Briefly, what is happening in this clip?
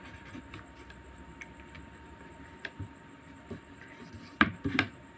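Marker scribbling on paper as a drawing is coloured in, over a steady background hum.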